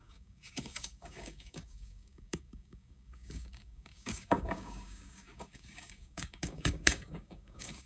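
2009-10 Upper Deck SP Authentic hockey cards being handled and sorted: quiet rustles and crinkles with scattered crisp ticks.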